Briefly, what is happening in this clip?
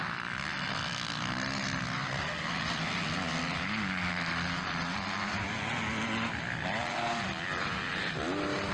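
Several MX1-class motocross bikes racing, their engines revving hard up and down through the gears. Their overlapping notes keep rising and falling as the bikes accelerate, shift and pass.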